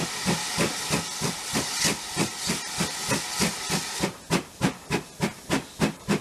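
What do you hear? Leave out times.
GWR tank steam locomotive working under load.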